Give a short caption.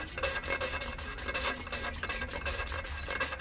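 A motorcycle's intake valve being hand-lapped against its seat in the aluminium cylinder head with coarse grinding paste and petrol, giving a gritty metal-on-metal scraping in a quick back-and-forth rhythm. The lapping grinds valve and seat to a matching ring so the valve seals again, the cure for the engine's loss of compression.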